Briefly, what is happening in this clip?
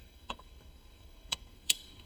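Small scattered plastic clicks and taps from hands fitting hose and wire connectors onto the SL 500's soft-top vacuum pump assembly.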